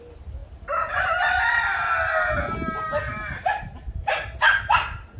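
Rooster crowing once, a long call starting about half a second in and lasting nearly two seconds, then a few short calls from the flock.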